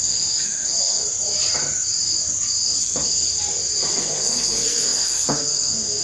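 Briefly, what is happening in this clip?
Crickets chirping.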